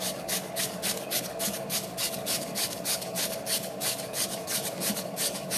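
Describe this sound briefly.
Peeled raw potato grated on a stainless-steel box grater.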